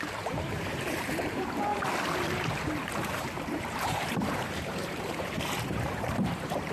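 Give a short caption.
Canoe paddles stroking through choppy lake water, with steady splashing and lapping and wind buffeting the microphone. A few short, sharp knocks stand out.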